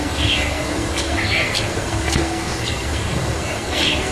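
Mouth sounds of people eating rice and curry by hand: chewing, lip smacks and clicks, one sharp click a little past halfway the loudest. Short chirps of birds sound in the background.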